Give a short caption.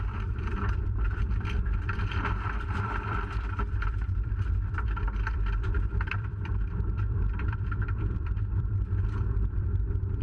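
1997 Hyundai Excel rally car's SOHC four-cylinder engine running hard at speed, heard from inside the cabin, over a steady low rumble of tyres on a dirt road with scattered knocks from the gravel and body.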